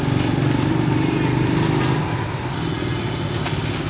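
Low steady hum of an engine running nearby, easing off a little about two seconds in. A thin, steady high-pitched tone sits above it.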